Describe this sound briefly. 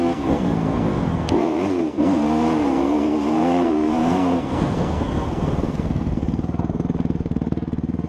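Dirt bike engine being ridden hard, revving up and down over and over as the throttle is worked through the turns.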